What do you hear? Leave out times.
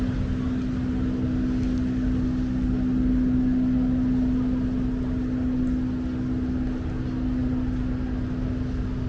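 A steady mechanical hum holding one constant pitch, with a low rumble beneath it.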